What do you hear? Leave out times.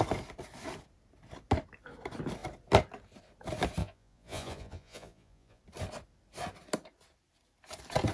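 Small cardboard model-kit box being handled and turned over in the hands: irregular scuffing and rubbing against the cardboard with scattered taps and clicks.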